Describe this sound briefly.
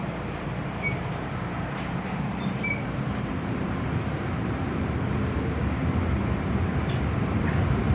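Interior noise of a moving MTR metro car: a steady rumble and rush of wheels and motors.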